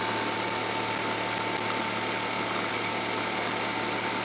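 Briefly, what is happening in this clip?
Film projector running: a steady mechanical whirr with a constant low hum and a thin, steady whine above it.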